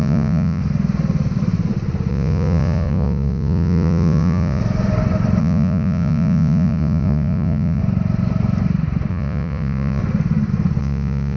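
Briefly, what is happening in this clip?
Go-kart engine running at speed, its pitch rising and falling again and again as it accelerates and slows, over a steady low rumble.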